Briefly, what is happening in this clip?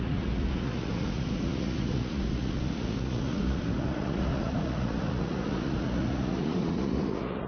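Car-wash tunnel heard from inside the car.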